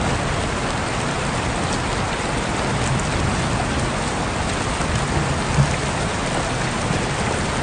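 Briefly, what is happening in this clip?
Steady rain, an even hiss with no let-up, with a few faint ticks here and there.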